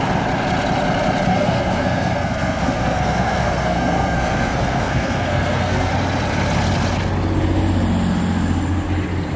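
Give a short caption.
Class 47 diesel locomotive 47802 pulling away with its coaches.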